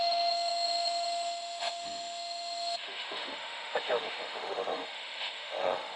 bonifazius, bürknerstr. - sw-radio
13.12.2008 15:00, cheap short wave radio, quick check if it works